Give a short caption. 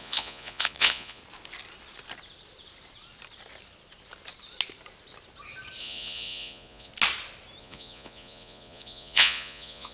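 Dry birch bark being peeled and torn from the trunk by hand, a few soft rustling tears.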